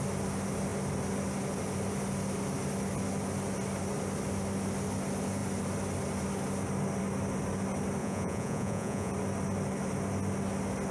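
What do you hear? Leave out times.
Paint spray booth's ventilation fans running with a steady hum, under the hiss of a compressed-air paint spray gun spraying a car.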